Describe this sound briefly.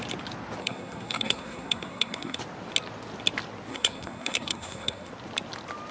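Thin plastic carrier bag crinkling in quick, irregular crackles as it swings in the hand of someone walking.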